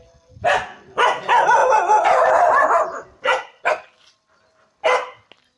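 Dog barking: one bark about half a second in, a quick run of barks for nearly two seconds, then three single barks.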